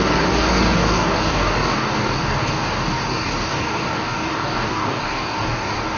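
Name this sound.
truck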